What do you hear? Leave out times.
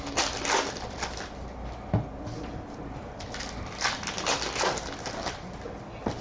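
Baseball card pack being opened and its cards handled: a crinkling wrapper and a stack of cards flicked and slid through by hand, making irregular short rustles and snaps in clusters.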